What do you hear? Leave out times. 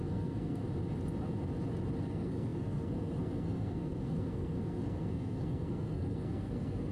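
Steady jet airliner cabin noise inside an Airbus A321 in flight on approach: an even, deep roar of engines and airflow with a faint steady hum over it.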